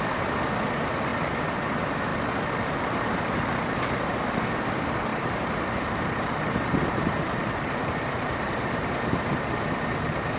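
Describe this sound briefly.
Steady traffic noise at a bus terminal: large buses idling and pulling slowly away, with a few light clicks.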